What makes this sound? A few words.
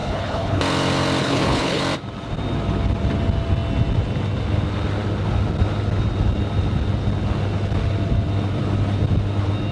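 machine gun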